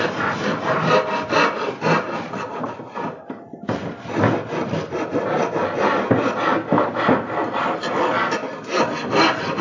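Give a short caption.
A hand tool working mahogany with quick, rhythmic rasping strokes, like sawing.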